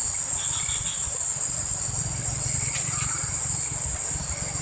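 Steady high-pitched insect chorus, a continuous buzz from crickets or similar insects, over a low rumble.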